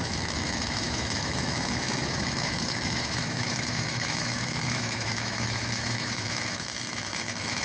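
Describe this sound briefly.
Chicago Electric 125-amp flux-core wire-feed welder running a bead on rusty scrap steel at its maximum heat setting.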